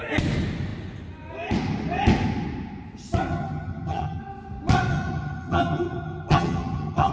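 Kicks and punches landing with sharp thuds, first on a heavy bag and then on Thai pads. They come about two seconds apart at first, then about one every three-quarters of a second.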